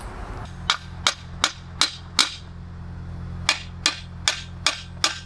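Hammer striking a steel punch against the Eaton RS-404 truck differential carrier: sharp metallic blows with a short ring, about two and a half a second, in a run of five and then, after a short pause, a run of six.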